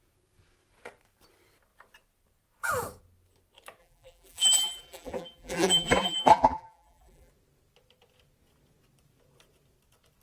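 A few small clicks, a short scrape, then a cluster of loud knocks and clatters with a brief metallic ring as a wooden block is moved about on the concrete floor beside the motorcycle.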